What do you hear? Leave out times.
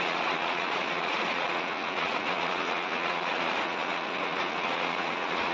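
Heavy rain falling on flooded ground, together with muddy runoff water rushing past: a loud, steady wash of water noise.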